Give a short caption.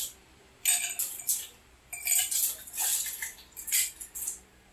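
Ice cubes clattering as they are scooped from a metal bowl into a glass: about a dozen short bursts, some in quick runs of two or three.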